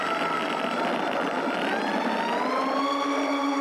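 Twin electric motors of a small radio-controlled plane whining as they speed up for takeoff, heard up close from on board. The pitch rises and then holds steady about three seconds in, over a rushing noise that dies away as the plane leaves the ground.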